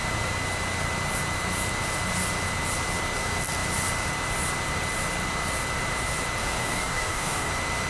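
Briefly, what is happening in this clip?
Steady hiss with a thin high whine, the recording's own background noise, with faint, irregular scratchy strokes of a comb being worked through hair to tease it.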